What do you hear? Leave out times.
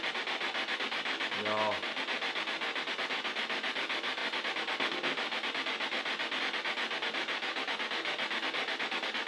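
Loud, steady rasping noise with a fast, even pulse.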